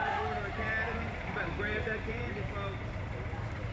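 Indistinct voices of people talking along the street, over a steady low rumble.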